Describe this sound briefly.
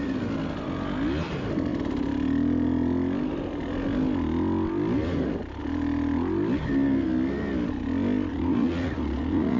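KTM dirt bike engine running close by and being revved, its pitch rising and falling over and over.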